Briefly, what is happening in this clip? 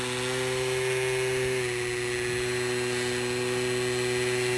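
Motor and propeller of a foam RC model plane holding a prop hang.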